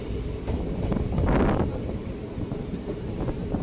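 Passenger train coach running, heard from its window: a steady rumble and rush, with wheels clicking irregularly over rail joints. A short, louder rush of noise comes just under one and a half seconds in.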